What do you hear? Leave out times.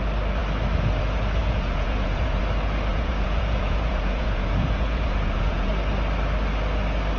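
A parked MAN fire engine's diesel engine running steadily, with outdoor street noise.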